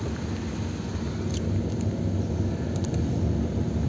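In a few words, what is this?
vehicle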